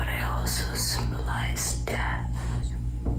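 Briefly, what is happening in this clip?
A woman whispering breathily, with no pitched voice.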